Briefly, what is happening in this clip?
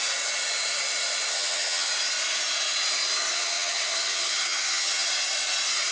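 Steady whooshing of a small electric air blower running without a break, with a faint steady motor whine in the hiss.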